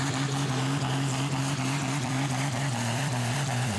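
Case IH pulling tractor's diesel engine at full load while pulling the weight sled. It makes a loud, steady high-revving drone that dips briefly in pitch near the end.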